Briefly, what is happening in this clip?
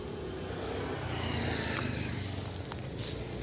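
Street-market background noise.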